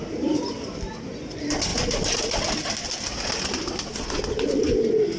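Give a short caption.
Sialkoti pigeons cooing again and again in low, throaty phrases, with a few short bursts of rapid clicking or rustling in between.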